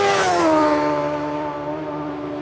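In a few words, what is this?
motorcycle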